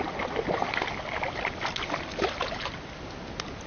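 Water splashing as a hooked catfish thrashes at the surface while being reeled in: a run of irregular splashes over the first two and a half seconds or so, then it settles.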